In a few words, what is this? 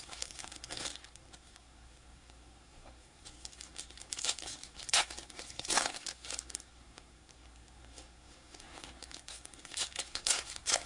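card pack wrapper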